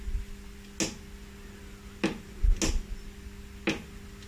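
Ninja multi-cooker control-panel buttons being pressed to set the air-crisp temperature and time: about five short, sharp clicks at uneven intervals.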